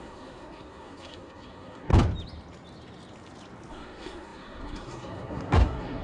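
A car door shut twice: two heavy thuds about three and a half seconds apart.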